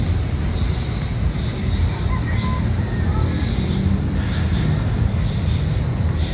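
Evening insects: crickets chirping in repeated pulses over a steady high-pitched insect trill, with a low steady background rumble.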